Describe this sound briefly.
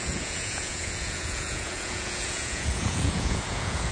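Steady outdoor noise.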